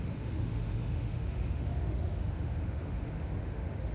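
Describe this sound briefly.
Steady low rumble of a running motor vehicle engine, even throughout with no revving or sudden events.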